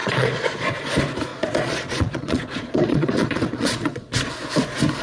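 Hands handling a tablet's retail box and its packaging: irregular rustling with light taps and knocks, and one sharper knock about two and a half seconds in.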